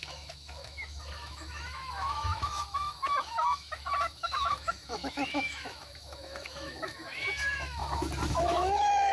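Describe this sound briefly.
Chickens clucking while they peck at split coconut, a steady run of short clucks with a few sharp clicks.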